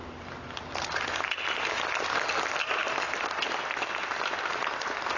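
Large audience clapping, breaking out about a second in into a steady patter of many hands.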